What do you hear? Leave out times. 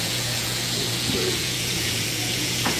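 Flour-battered shrimp frying in hot oil in a skillet, a steady sizzle over a low hum.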